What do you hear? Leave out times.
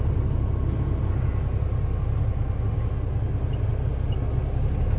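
Old Freightliner truck's diesel engine idling with a steady low rumble, heard from inside the cab.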